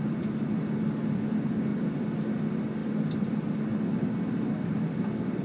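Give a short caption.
Airbus A380-841 cabin noise while climbing out after take-off.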